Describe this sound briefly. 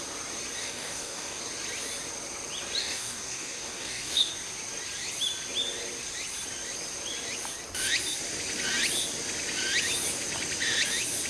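Insects in a ripe rice paddy singing a steady high-pitched drone.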